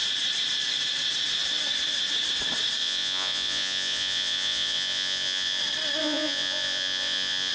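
Steady, high-pitched chorus of insects with a continuous even drone, and a faint voice heard briefly about two-thirds of the way through.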